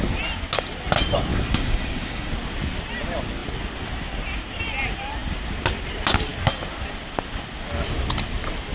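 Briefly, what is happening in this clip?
Volleyballs struck by players' hands and forearms in passes and sets: sharp slaps at irregular intervals, sometimes two or three in quick succession.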